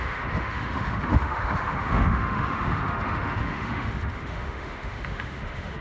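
Wind buffeting the handheld camera's microphone in uneven low gusts, over a steady hiss that swells and fades again about one and a half to three and a half seconds in.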